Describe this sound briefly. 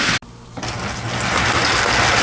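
HO-scale model train running on the layout's track: a steady whir and rattle of motor and wheels on the rails.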